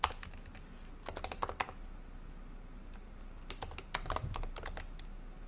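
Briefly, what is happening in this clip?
Typing on a computer keyboard: quick keystrokes in four short bursts with pauses between them.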